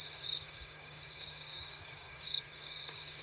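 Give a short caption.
Night insect chorus: a steady, rapidly pulsing high-pitched trill of crickets.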